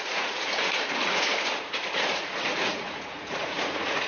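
Plastic snack packets being torn open and crinkled by several people at once, a dense, continuous crackling rustle.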